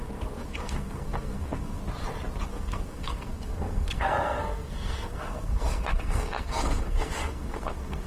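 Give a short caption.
Close-miked chewing and biting of a mouthful of meat and vegetables over rice, with many short wet clicks and smacks and a few longer breaths or slurps, over a steady low rumble.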